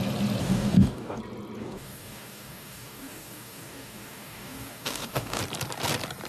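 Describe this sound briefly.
Tap water running onto dry beans in a plastic colander in a stainless steel sink, with small knocks as a hand stirs the beans.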